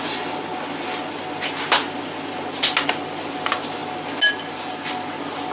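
Light clicks and taps of kitchenware as grated cheese is scattered by hand onto a pizza on a metal baking tray, with one sharp, ringing clink near the end.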